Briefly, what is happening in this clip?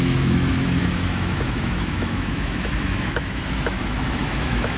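Road traffic going by.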